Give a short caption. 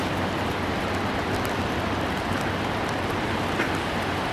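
Steady rushing of the Chaudière River waterfall: an even, unbroken noise of falling water with no change in level.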